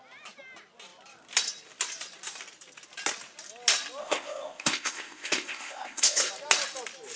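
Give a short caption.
Steel swords striking each other and plate armour in a full-armour duel: sharp metallic clangs in several rapid flurries with short pauses between.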